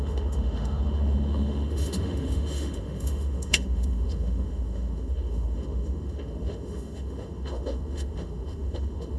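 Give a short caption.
A person chewing and biting food in a car cabin, with scattered small clicks and a steady low hum underneath.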